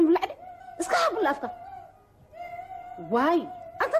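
A person's voice in three short bursts with sliding pitch, between them a steady held tone.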